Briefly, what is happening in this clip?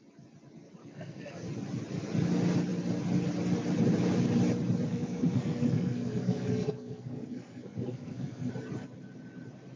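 Boat motor running as the boat moves over the water.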